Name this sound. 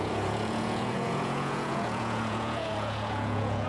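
pickup truck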